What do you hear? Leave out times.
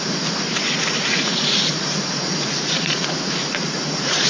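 Dry bark being peeled apart and handled by hand.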